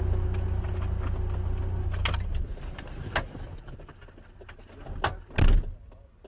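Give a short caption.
Heard from inside a car.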